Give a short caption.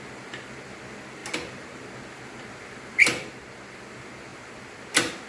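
Mousetrap clutch linkage on a 1975 Shovelhead being worked, giving a few sharp metallic clicks.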